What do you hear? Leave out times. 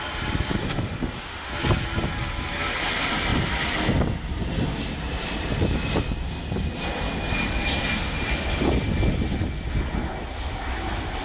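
An Airbus A320-211's twin CFM56-5A1 turbofan engines at takeoff thrust during the takeoff roll: a loud jet roar with several steady whining fan tones. The tones slide slightly in pitch as the aircraft passes.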